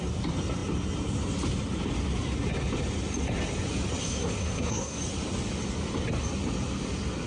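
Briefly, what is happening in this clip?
Railway passenger coaches rolling past, a steady low rumble with irregular clicks and knocks as their wheels cross rail joints.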